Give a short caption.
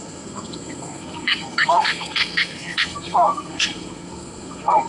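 Small bittern calling.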